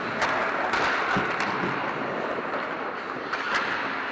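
Ice hockey play around the goal: skates scraping the ice with several sharp, irregular clacks of sticks and puck.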